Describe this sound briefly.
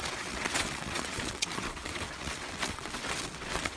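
Loose tarp flapping and snapping in the wind over an open-top Jeep on the move, with rain pattering on it in many irregular sharp taps, over a steady low rumble of wind and road noise.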